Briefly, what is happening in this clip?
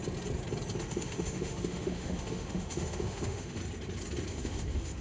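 Passenger train running at speed, heard from an open coach doorway: a steady, loud rumble and rattle of the coaches on the track.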